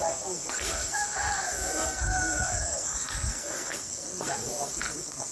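A rooster crowing once, faintly, starting about a second in and held for about a second and a half, over a steady high drone of insects.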